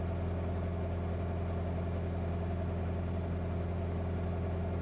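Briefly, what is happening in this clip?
Truck's diesel engine idling with a steady, unchanging low hum.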